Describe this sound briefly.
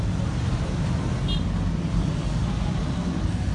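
Steady low rumble of a motor vehicle running close by.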